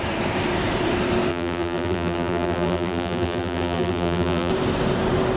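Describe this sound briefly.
Boeing 737-500 jet running on the ground.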